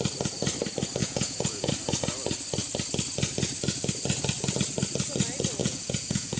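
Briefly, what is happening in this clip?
A 200-shot, 500-gram consumer firework cake firing rapid-fire comets.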